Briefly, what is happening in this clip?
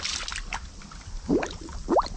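Shallow muddy water sloshing and gurgling.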